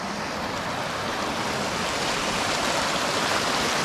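Mountain stream rushing over rocks, a steady watery rush that grows a little louder.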